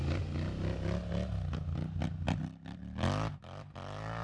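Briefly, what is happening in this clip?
Polaris Scrambler XP 1000 ATV's twin-cylinder engine through an aftermarket RJWC exhaust, revving up and down repeatedly under throttle.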